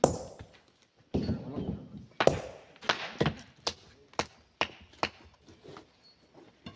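A series of sharp knocks of steel and stone on rock: a sledgehammer striking a boulder to break it up, with broken stones clacking together as they are handled. The strikes come about every half second through the middle and grow weaker toward the end.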